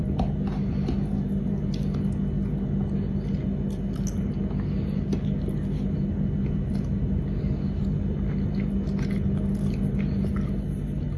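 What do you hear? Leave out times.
Close-up chewing and mouth sounds of a person eating rice and fish with her hands, with small clicks from fingers picking at the food on the plate.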